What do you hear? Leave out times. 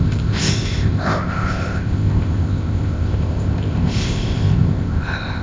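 A person breathing hard through the nose and mouth, several noisy sniffs or gasps, over a steady low rumble.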